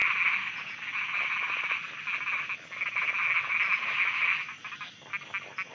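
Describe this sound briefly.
A dense chorus of many frogs croaking in rapid pulsed trills.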